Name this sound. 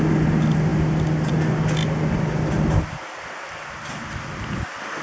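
motor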